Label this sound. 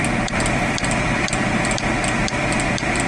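computer mouse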